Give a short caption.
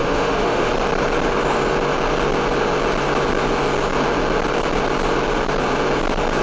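Engine and road noise inside a truck cab cruising at steady highway speed.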